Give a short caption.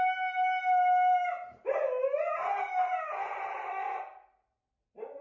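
A dog howling: three long howls.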